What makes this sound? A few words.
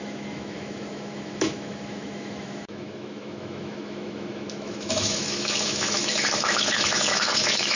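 frying food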